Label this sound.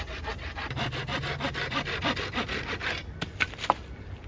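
handsaw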